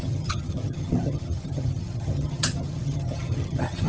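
Three sharp clicks, the loudest in the middle, from a plastic syringe being handled while adrenaline is drawn up, over a steady low room hum.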